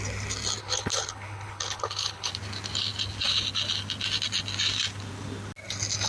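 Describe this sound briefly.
Masking tape being peeled off the edge of a painted paper page: faint, scratchy crackling tearing in irregular spurts.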